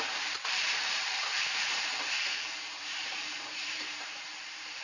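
Chopped tomatoes hitting hot mustard oil and fried onions in a kadhai: a loud sizzling hiss of steam that swells about half a second in and eases a little as the mix is stirred with a spatula.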